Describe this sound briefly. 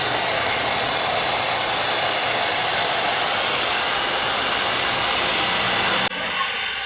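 Handheld hair dryer blowing a steady rush of air while a boy's hair is styled with a round brush.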